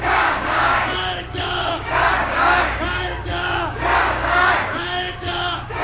Zhongshan N. Rd., Taipei City - Outrageously day
government dispatched police to deal with students, Students sit-in protest, Students do not have any weapons, tools, Occupied Executive Yuan
Riot police in violent protests expelled students, All people with a strong jet of water rushed, Riot police used tear gas to attack people and students
Binaural recordings, Sony PCM D100 + Soundman OKM II
Zhōngxiào West Rd, 41號米迪卡數位有限公司, 24 March, 04:45